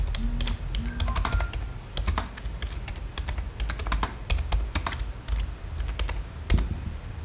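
Typing on a computer keyboard: irregular keystrokes, several a second, over a low steady hum.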